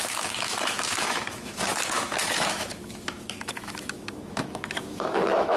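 A plastic bag of dog treats crinkling as it is handled for about three seconds, then a few scattered clicks and a sharp knock as the camera is moved and set down on the tile floor.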